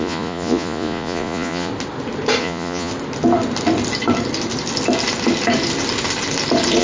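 Green chillies frying in hot oil in a nonstick pan, crackling and sizzling and getting louder toward the end. From about two and a half seconds in, a wooden spatula knocks and scrapes against the pan as they are stirred.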